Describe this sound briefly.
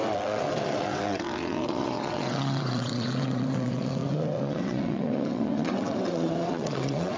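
Several autocross race cars at full throttle on a dirt track. Their engines rev up and drop back again and again with each gear change, with more than one engine heard at once.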